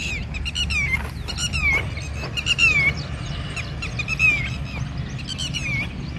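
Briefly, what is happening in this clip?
Red-wattled lapwing calling over and over in alarm.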